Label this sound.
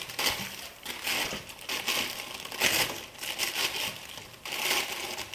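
noodle packet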